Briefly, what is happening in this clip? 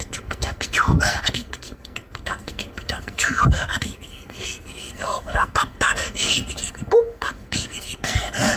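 A hand rubbing a serval's fur right against the phone microphone, giving a dense crackling and scratching.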